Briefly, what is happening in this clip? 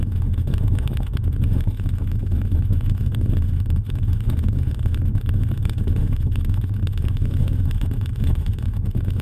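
Pontiac GTO's V8 engine heard from inside the cabin.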